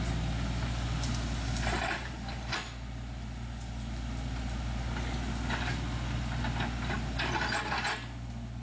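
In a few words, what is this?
excavator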